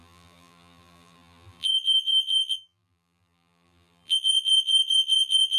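Smoke detector turned water alarm going off as its bare wire ends touch water: a loud, high-pitched beep pulsing about six times a second. It sounds for about a second starting about two seconds in, stops, then starts again about four seconds in.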